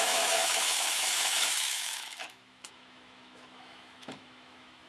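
Milwaukee cordless electric ratchet running in one steady whir for about two seconds, backing out the bolt that holds a power steering hose bracket, then stopping. A few light clicks follow as the loosened metal bracket is handled.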